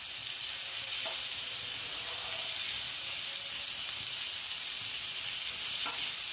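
Semolina-and-rice-flour-coated fish steaks sizzling steadily in oil on a nonstick tava over a high flame, while a spatula turns the pieces over.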